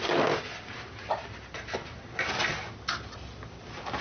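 Small items being picked up and set down on a hard work surface. A sharp clatter comes a moment in, followed by a few lighter clicks and a short rustle.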